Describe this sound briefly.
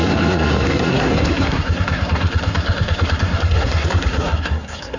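Small utility vehicle engine running steadily and growing louder.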